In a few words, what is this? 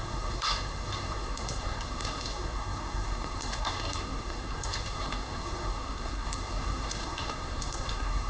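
computer keyboard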